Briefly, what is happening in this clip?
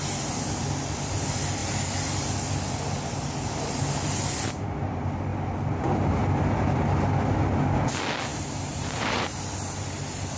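Compressed-air gravity-feed spray gun hissing steadily as it sprays a blue base coat onto a car body, over a steady low hum from the spray booth's fans.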